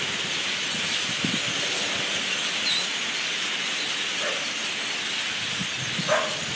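A huge flock of small dark birds calling all at once, blending into a steady, dense, hissing din of chatter with no single call standing out.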